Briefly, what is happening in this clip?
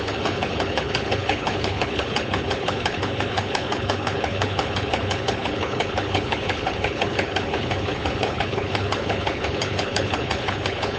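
Atlas metal lathe running under its belt-driven electric motor while a boring bar takes a light clean-up cut of a couple of thou inside a bushing. It makes a steady mechanical running sound with a fast, even ticking that holds level throughout.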